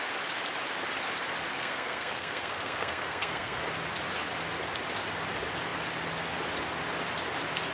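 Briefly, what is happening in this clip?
Steady rain falling on grass and a wet path: an even hiss dotted with many small drop taps, holding at one level throughout.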